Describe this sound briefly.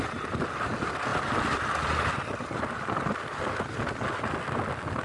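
Wind rushing over the phone microphone with a steady vehicle rumble beneath, from a moving vehicle.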